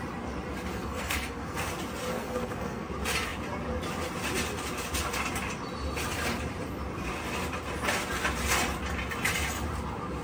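Kitchen utensils and steel pots clinking and scraping now and then while tea is being made, over a steady low hum.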